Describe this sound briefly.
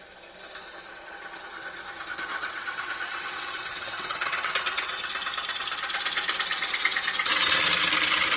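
Bowl gouge cutting a spinning dry ambrosia maple bowl blank on a Laguna wood lathe, a steady rasping hiss of shavings coming off the face.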